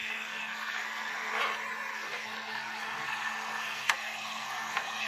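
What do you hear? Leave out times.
Electric heat gun blowing steadily with a low hum while heat-shrinking ceramic window film onto a tractor's curved window.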